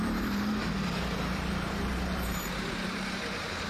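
A car's engine running close by as it drives slowly past, with a low rumble that is strongest in the first couple of seconds and then eases, over street traffic noise.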